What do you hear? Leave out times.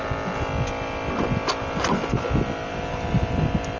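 A steady mechanical hum made of many even tones, with scattered short clicks and knocks on top.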